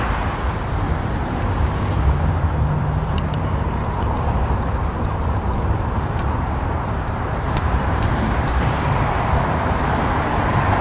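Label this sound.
ambient noise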